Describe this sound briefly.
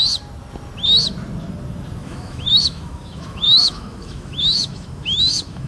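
Crested goshawk chick calling.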